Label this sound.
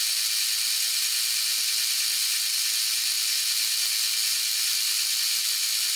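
milling machine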